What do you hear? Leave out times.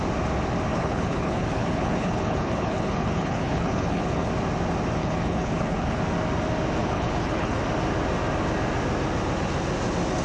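Steady machinery noise of the electric turning gear driving its worm against the flywheel teeth, slowly turning the MAN B&W 6S60MC-C six-cylinder two-stroke crosshead main engine, over the constant hum of the engine room's running diesel generators.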